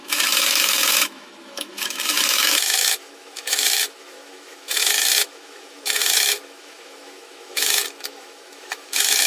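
Sewing machine stitching in about seven short runs, stopping and starting between them as the fabric is turned to follow a curved folded edge.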